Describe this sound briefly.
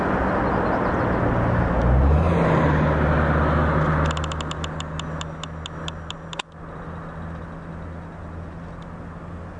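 A motor vehicle passing close by.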